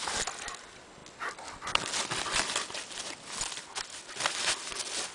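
Dry leaf litter and twigs crackling and rustling in irregular bursts as a German Shepherd paws and noses about the forest floor.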